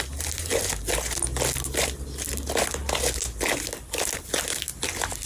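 Fluffy pink slime being squeezed and stretched between the hands, giving many small, irregular sticky crackles.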